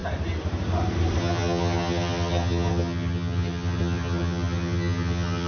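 Street traffic: a steady low engine hum from motorbikes and cars on the road, with faint voices in the background.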